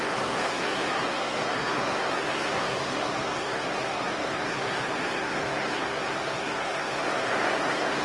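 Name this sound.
airport ambience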